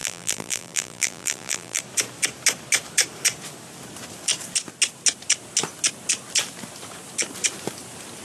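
A person clucking with the tongue to drive a horse on: quick, sharp mouth clicks at about four a second, a long run at first, a second run after a short pause, then two last clicks.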